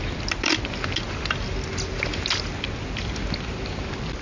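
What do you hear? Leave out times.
Hands digging and squelching through wet mud.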